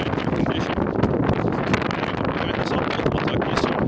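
Wind buffeting the phone's microphone: a loud, steady, low noise broken by many small crackles.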